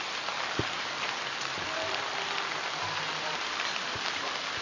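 Steady rain falling on hard, wet surfaces, with a few single drops or taps heard above it.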